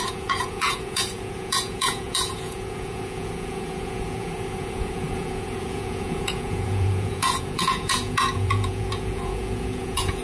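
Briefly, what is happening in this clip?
Metal spoon clinking against clam shells and the sauce bowl in quick bursts of taps while sauce is spooned onto the clams, over a faint steady hum.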